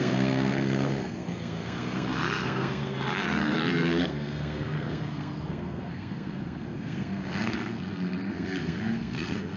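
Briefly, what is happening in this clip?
Motocross bike engines revving hard and backing off as the bikes race around a dirt track, the pitch repeatedly climbing and dropping with throttle and gear changes, at times several engines at once.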